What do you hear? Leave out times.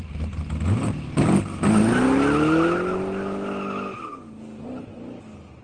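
Motor vehicle engine sound: a low rumble.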